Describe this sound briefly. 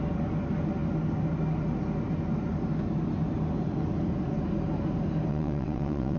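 Steady cabin noise of a Boeing 767-300ER in flight: the drone of its General Electric CF6 turbofans and the rush of air, with a few low steady hums.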